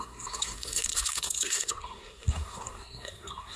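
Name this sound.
rustling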